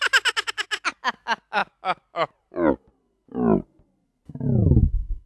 Sound effects > Human sounds and actions
Amazing Laughter - Risa increíble
Amazing laugh with dramatic tone changes. Una risa sorprendente con exagerados cambios de tono de altura del sonido.
carcajada, fantasylaughter, hightolowtones, laugther, risa